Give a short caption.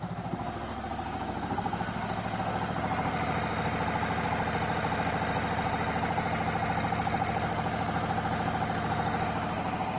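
Small single-cylinder engine of a homemade propane-fuelled generator running steadily, its exhaust, fed through a makeshift muffler, a little bit noisy; the pitch and level shift slightly a few times.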